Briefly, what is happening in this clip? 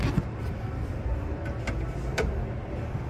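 Honda Brio bonnet being shut: a few light clicks and knocks as it is handled.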